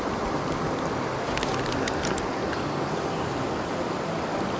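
Steady rush of a mountain river's current, running high after rain, with a few faint ticks about two seconds in.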